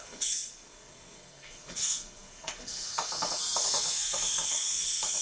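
Hildbrandt .30 Carbine tattoo machine buzzing, running unloaded (no needle) on its power supply. Two brief buzzes come first, then about three seconds in it starts running steadily and loudly.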